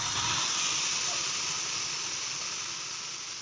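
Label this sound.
bandsaw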